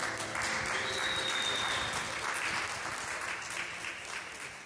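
Audience applauding, the clapping thinning and fading toward the end.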